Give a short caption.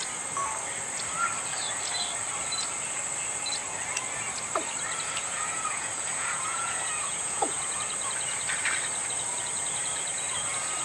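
Steady, high-pitched insect drone, with scattered short bird chirps and calls over it.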